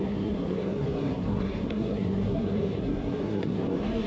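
Steady mechanical hum of a motor running continuously, a low drone that holds one pitch, with a few faint clicks over it.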